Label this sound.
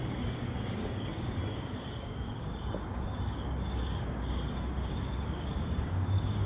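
insect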